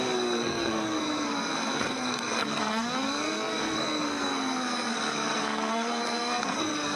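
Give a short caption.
Motorcycle engine under way, its pitch rising and falling repeatedly as the rider accelerates and eases off through bends, over a steady rush of wind and wet-road noise.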